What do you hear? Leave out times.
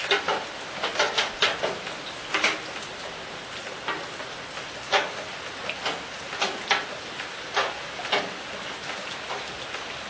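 Steady rain falling on leaves: an even hiss with frequent irregular louder drops tapping close by, some sharper than others.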